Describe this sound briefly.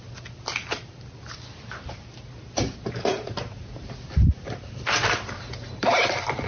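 Soft, sticky slime being squeezed and kneaded by hand, giving irregular crackles, clicks and squelches.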